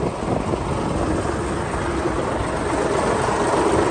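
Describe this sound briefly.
Caterpillar D8K bulldozer's diesel engine running steadily.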